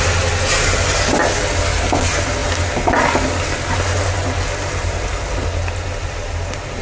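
Spice masala sizzling as it fries in an open pressure cooker pot and is stirred with a metal ladle. The ladle knocks against the pot three times, about one and a half, two and a half and three and a half seconds in, and the sizzle slowly dies down.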